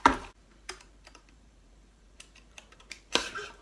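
A paper fast-food cup set down on a table with a thump, followed by a few faint clicks and a short rustle near the end.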